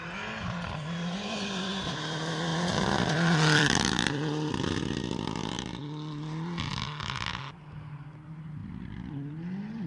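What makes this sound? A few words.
race car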